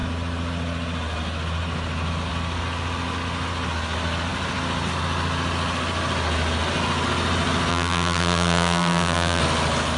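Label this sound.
tractor engine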